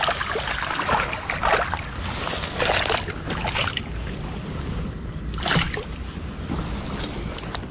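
Water splashing and sloshing at the river's edge as a hooked fish is fought and landed on rod and line, with several sharper splashes, one louder than the rest a little past the middle.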